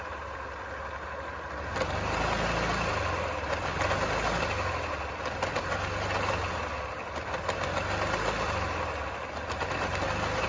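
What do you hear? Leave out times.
Yamaha Grand Filano scooter's single-cylinder engine running, its speed rising and falling a few times, with a knocking 'tak-tak' from the CVT belt-drive cover. The mechanic takes the noise for damage inside the belt cover, the same fault that makes the scooter jerk when pulling away.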